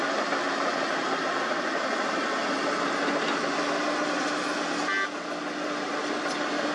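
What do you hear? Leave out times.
Heavy earthmoving machinery at work, a crawler bulldozer close by, its diesel engine running with a steady drone.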